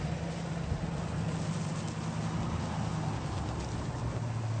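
Ford Super Duty pickup towing an enclosed trailer, its engine running with a steady hum as it drives past over field stubble; the hum drops lower as it goes by near the end.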